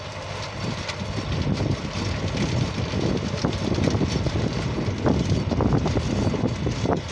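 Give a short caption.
Compact tractor running steadily as it pulls a rear rotary tiller through the soil, a continuous engine and machinery rumble.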